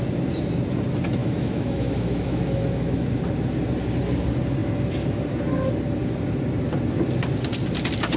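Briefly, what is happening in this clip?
Excavator's diesel engine running steadily under load while working.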